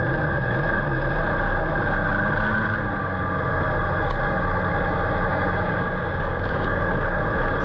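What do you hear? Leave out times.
Two-stroke Rotax Max kart engine running steadily at moderate revs, heard up close from on board, its pitch wavering slightly up and down with throttle.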